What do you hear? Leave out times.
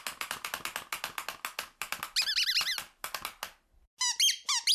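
Squeaky dog toy squeezed over and over.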